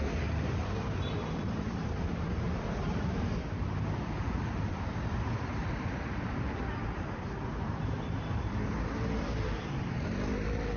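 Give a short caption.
Steady road-traffic noise from a busy city street, with passers-by talking in the background.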